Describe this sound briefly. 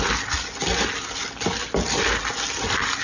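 A plastic-bagged hand squeezing and mixing sliced onions wet with tamarind water and ground spices in a plastic bowl: irregular wet squishing with plastic crinkling and a few light knocks.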